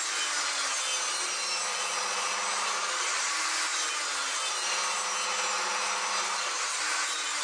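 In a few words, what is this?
table saw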